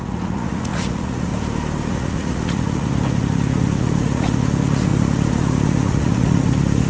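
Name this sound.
car engine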